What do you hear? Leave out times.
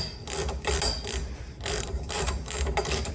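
Hand socket ratchet clicking as a hex bolt is tightened down through a steel bar bracket. A few scattered clicks come first.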